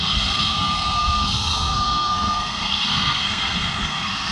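Airbus A320neo jet engines running at low taxi power: a steady whine with a thin high tone that fades out about three seconds in, over a low rumble.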